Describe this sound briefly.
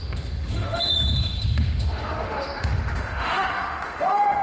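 Basketball bouncing on a wooden gym floor, echoing in a large hall.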